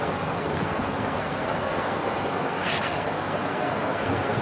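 River current rushing steadily, with a short high hiss about three seconds in.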